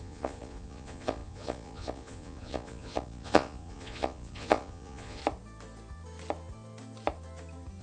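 Kitchen knife chopping shiitake mushroom stems on a cutting board: sharp, irregular knocks of the blade striking the board, about one or two a second.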